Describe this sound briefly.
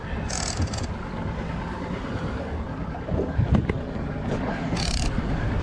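Fishing boat's engine running under steady wind noise on the microphone.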